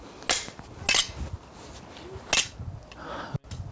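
Wooden training sword and dagger clacking together as they meet in blocks and strikes of an attack-and-defence drill: three sharp knocks, about half a second, one second and two and a half seconds in, then a few fainter clicks near the end.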